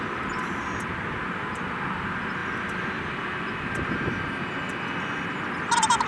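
Steady jet aircraft engine noise: an even rumble with hiss and no single event standing out.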